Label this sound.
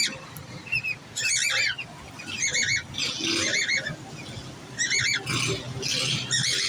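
cockatiel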